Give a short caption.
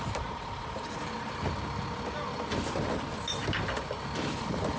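Rear-loader garbage truck running with a steady whine while its cart tipper lifts and dumps wheeled trash carts into the hopper, with repeated bangs and clatters of plastic carts and lids against the truck.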